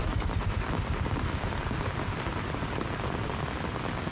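Steady rain falling on an umbrella held overhead and on a wet concrete road: a dense hiss of fine drop hits. A low rumble in the first second as a motorbike passes close.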